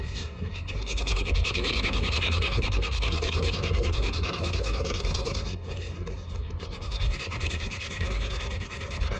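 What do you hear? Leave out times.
Steady rubbing against a deer antler pen blank spinning on a lathe, with a few short breaks, during the pen's turning and finishing stage.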